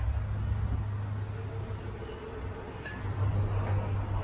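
Low steady rumble with a single sharp clink of tableware, a spoon against a bowl or glass, about two and a half seconds in.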